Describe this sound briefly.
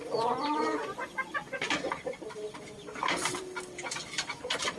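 Japanese Shamo chickens clucking in a run of short calls, with a few sharp knocks in between.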